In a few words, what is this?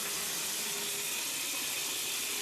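bathtub faucet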